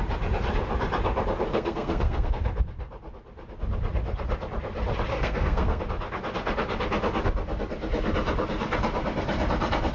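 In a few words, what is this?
steam locomotive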